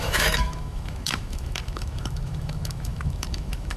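Wood fire crackling in a brick fire pit, with scattered sharp pops over a steady low rumble of wind on the microphone.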